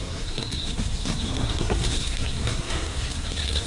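A knife cutting meat from a wild turkey's breast, with irregular small crackles and rustling from the feathers and skin, over a low steady rumble.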